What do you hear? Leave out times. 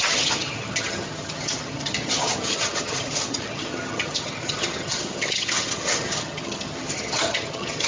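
Hands rustling through a flower arrangement's rosemary, fern and rose stems, an irregular scatter of sharp crackles and snaps, over a low steady hum.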